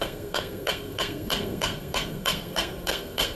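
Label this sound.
hammer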